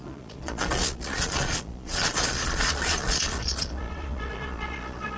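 Vintage Boston hand-crank pencil sharpener grinding a wooden pencil as the crank is turned: a rasping scrape for about three seconds with a brief break partway, then a faint thin whine.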